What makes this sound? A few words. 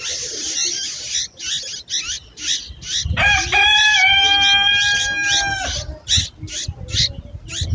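bulbul chicks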